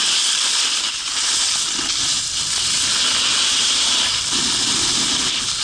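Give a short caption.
Steady, loud hiss of a rider sliding over hard-packed snow, the edges scraping the snow surface, with small swells as turns are carved.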